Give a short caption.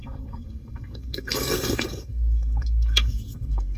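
A person drinking from an aluminium Red Bull can: liquid sloshing, sips and swallows.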